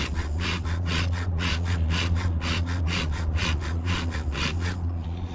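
Bee smoker bellows pumped quickly, a rhythmic whoosh of air about three puffs a second, stopping about four and a half seconds in. The pine-shaving fuel is still smouldering and sends out thick smoke with each puff.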